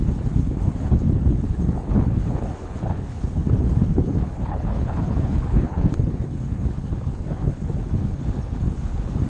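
Wind buffeting the microphone of a camera on a moving bicycle: a heavy low rumble that rises and falls with the gusts.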